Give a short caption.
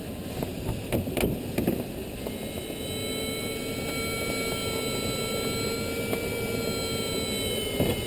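Airflow hiss in an LS6 glider's cockpit with the audio variometer sounding: a steady tone that wavers up and down in pitch.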